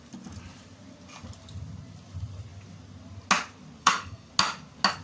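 Knife chopping through fish onto a cutting board: five sharp chops about half a second apart, starting about three and a half seconds in.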